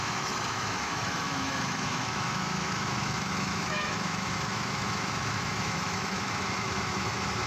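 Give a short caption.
Small air-cooled petrol portable generator engine running steadily at constant speed.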